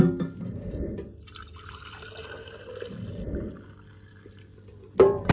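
Home-made mafai fruit wine poured in a splashing stream into a glass jar, easing off after about three and a half seconds. A sharp click comes just after the start, and two loud sharp knocks come near the end.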